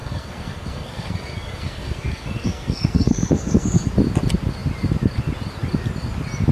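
Insects chirping in a steady, evenly spaced high pulse, with a few short bird chirps about two and a half seconds in. An uneven low rumble of wind on the microphone grows louder from about halfway through.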